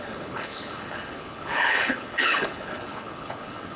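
A person coughing: a rough cough a little before halfway, then a sharper, louder one right after it.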